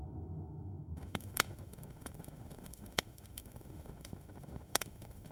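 A faint low rumble that cuts off suddenly about half a second in, then faint hiss with a few scattered sharp clicks.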